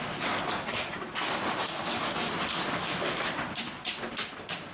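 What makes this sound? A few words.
goat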